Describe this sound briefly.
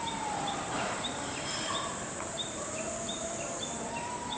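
Outdoor summer ambience: a steady high-pitched insect drone.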